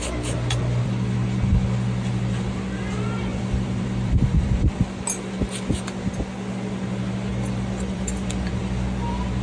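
A steady low mechanical hum, like a running fan, with a cluster of soft bumps about four to four and a half seconds in and a few light clicks scattered through.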